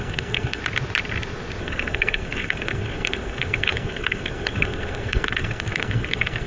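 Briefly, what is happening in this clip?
Rain pattering on an action camera's housing: irregular light ticks and taps, a few sharper than the rest.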